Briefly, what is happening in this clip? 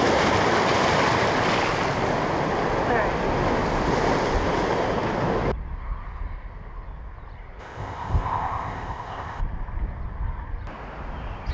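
Lake waves surging and breaking against shoreline rocks and sandbags, with wind on the microphone.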